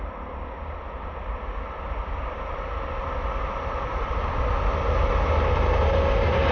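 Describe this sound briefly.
Trains passing on a railway line.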